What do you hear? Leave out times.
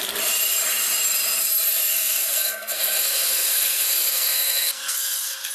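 Quick cuts of shop power tools working metal exhaust tubing: a portable bandsaw cutting the tube and a belt grinder dressing the cut ends.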